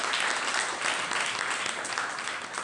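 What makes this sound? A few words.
applause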